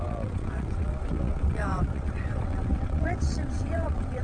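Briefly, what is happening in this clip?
Steady low rumble of a car driving, heard from inside the vehicle, with snatches of a voice over it.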